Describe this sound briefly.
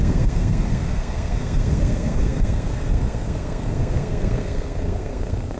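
Motorcycle engine running while riding, mixed with a heavy low rumble of wind on the microphone.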